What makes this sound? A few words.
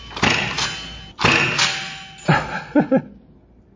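airsoft shotgun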